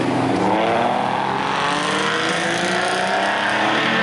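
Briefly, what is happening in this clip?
Several high-performance sports-car engines revving and accelerating away one after another, their notes rising and falling and overlapping.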